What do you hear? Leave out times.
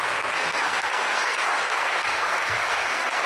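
Audience applauding steadily.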